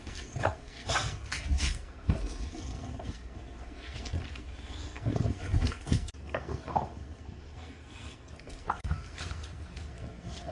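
English bulldog making breathy grunting noises as it noses and chases a green rubber treat toy across a tile floor, with scattered knocks and clicks as the toy and the dog's paws hit the floor.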